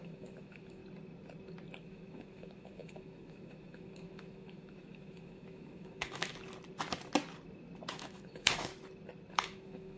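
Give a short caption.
Biting into and chewing a water-soaked lump of Vasilpolye 'zefirka' edible chalk close to the microphone.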